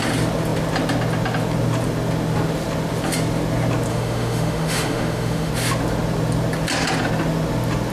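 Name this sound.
spatula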